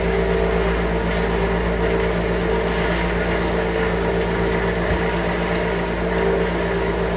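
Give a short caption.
Steady hum of a running motor, with several steady tones and no change in level.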